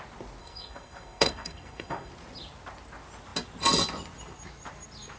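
A length of white PVC pipe being handled and set down against the timber and gravel, giving three sharp knocks, the loudest about three and a half seconds in with a brief hollow ring. Faint bird chirps repeat behind.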